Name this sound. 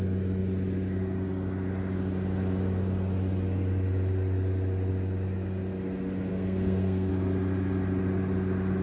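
airplane engine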